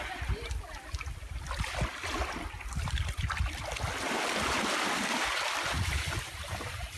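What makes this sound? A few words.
sea waves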